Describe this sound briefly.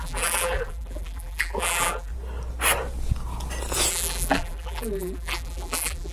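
Close-miked eating of stir-fried Korean noodles: several short slurps and wet chewing, with small clicks in between.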